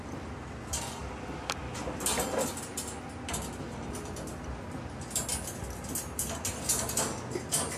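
Wire pet cage rattling and creaking, with irregular sharp clicks and scrapes that come in a busier stretch about two seconds in and again through the second half.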